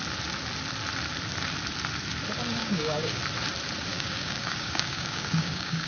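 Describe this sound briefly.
Beef steak frying in a nonstick pan on a portable gas camp stove.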